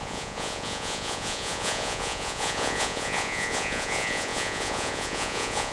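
Bristle brush rubbing oil paint into canvas in quick repeated back-and-forth strokes, several a second, blending the paint into a soft haze.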